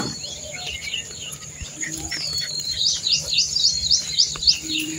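Birds chirping faintly: a quick run of about six short rising chirps near the middle, over a steady high-pitched hum. A short falling sound comes right at the start.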